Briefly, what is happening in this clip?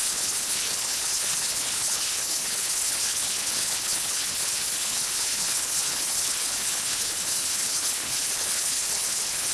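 Korean launch vehicle's 7-tonne-class kerosene–liquid-oxygen third-stage rocket engine (qualification model) firing at steady thrust on a test stand. Its exhaust makes a loud, unbroken rushing hiss, heaviest in the high end, with no change in level.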